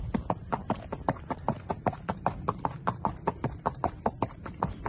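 A ridden horse's hooves clip-clopping on a dirt track: a quick, even run of sharp hoofbeats.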